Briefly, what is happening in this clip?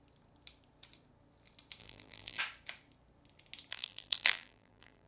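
Sharp plastic clicks and snaps from a smartphone being pried apart by hand. They come in small scattered clusters with quiet pauses between them.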